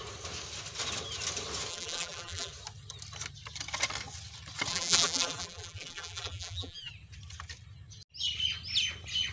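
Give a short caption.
Green ringneck parakeets in a wooden box, wings flapping and rustling in several irregular bursts.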